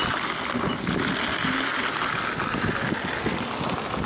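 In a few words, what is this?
reversing alarm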